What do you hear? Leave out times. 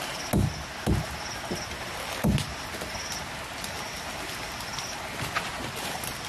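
A blade chopping into wood: five sharp strikes, three close together.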